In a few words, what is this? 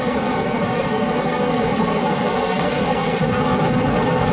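helicopter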